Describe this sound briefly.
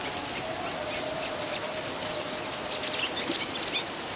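White wagtail calling softly.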